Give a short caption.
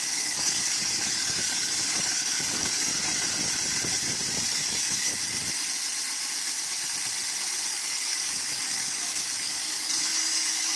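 Electric diamond core drill on its rig stand running steadily, its core bit grinding down into a concrete slab.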